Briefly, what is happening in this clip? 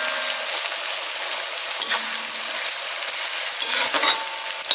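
Grated coconut sizzling steadily in hot oil in a metal pan, being fried until it turns reddish.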